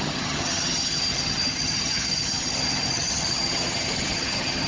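Container freight train rolling past, wheels running on the rails with a steady high-pitched squeal over the rumble.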